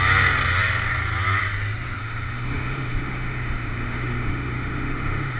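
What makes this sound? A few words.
ATV engine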